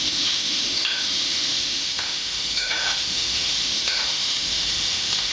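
Sliced smoked sausage sizzling in hot olive oil in a stainless steel skillet, a steady frying hiss. A metal spatula scrapes and clicks against the pan a few times as the pieces are turned.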